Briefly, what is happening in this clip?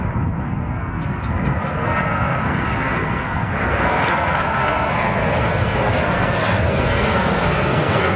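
Boeing 737 airliner's jet engines on landing approach.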